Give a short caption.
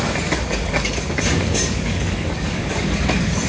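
Finger Lakes Railway freight locomotive's air horn blowing long, long, short, long, the grade-crossing signal, over the rumble and wheel clatter of covered hopper cars rolling past.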